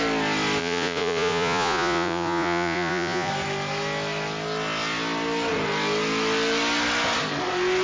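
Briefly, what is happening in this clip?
Car engine held at high revs through a burnout, the revs wavering up and down as the rear tyres spin against the pad, with tyre squeal under it. It is very loud throughout.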